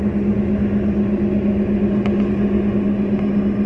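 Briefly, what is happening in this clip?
Jet engine noise heard inside the cabin of a CRJ-200LR regional jet, its rear-mounted GE CF34 turbofans running at low power as the plane moves slowly from the gate.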